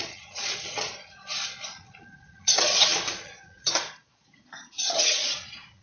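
A metal spoon stirring and scraping through cooking tomato masala in an aluminium pot, in about half a dozen short strokes, the loudest about three seconds in.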